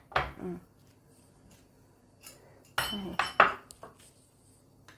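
A ceramic mug set down on a wooden rack with a knock, followed by a couple of smaller knocks. About three seconds later a glass bottle is set down beside it in a quick cluster of clinks with a brief ring.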